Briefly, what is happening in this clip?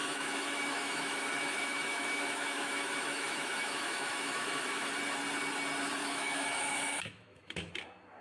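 Electric mixer grinder running at full speed, blending pomelo segments and water into juice.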